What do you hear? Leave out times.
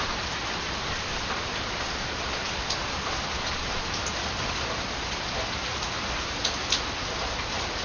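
Steady rain falling.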